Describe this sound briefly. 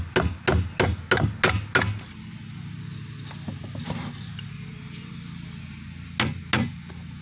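A Buck 119 fixed-blade knife used as a hammer, its blade striking a nail head to drive it into a pine board.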